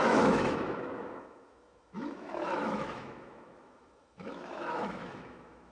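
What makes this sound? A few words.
lion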